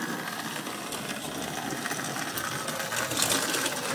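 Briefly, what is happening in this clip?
Vintage Marx steam-type electric toy locomotive running on three-rail tinplate track: a steady small-motor whir with the wheels rattling on the metal rails.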